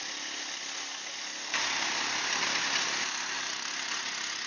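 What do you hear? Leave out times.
Powered snow-sweeper brush driven by its 190 cc Honda engine, running steadily while the rotating brush sweeps and throws snow.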